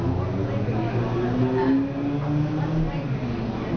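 Indistinct voices of people talking in a busy shop, over a steady low hum.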